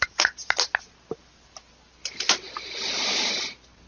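Handling Blu-ray steelbook cases: a quick run of sharp clicks and taps in the first second, a few more taps past the middle, then a brief scraping slide about three seconds in.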